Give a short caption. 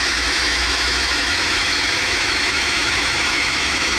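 Compressed air from a scuba cylinder hissing steadily into a dry suit through its inflator valve, pumping the suit up to pressure for a soapy-water leak test.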